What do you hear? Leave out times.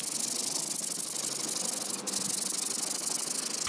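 Hand pruning saw rasping rapidly back and forth through a thick moringa branch, making a pruning cut next to the trunk.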